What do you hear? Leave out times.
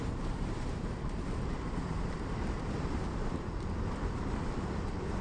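Motorcycle cruising steadily at road speed: wind rushing over the camera's microphone, with the engine running evenly underneath.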